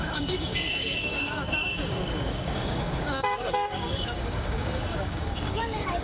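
Vehicle horns honking in street traffic, with a short horn blare about three and a half seconds in, over a crowd's chatter and a low traffic rumble.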